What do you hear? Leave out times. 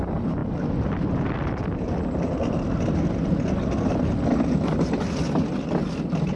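Skyline Luge cart rolling down the track: a steady rumble from its wheels, with wind buffeting the microphone.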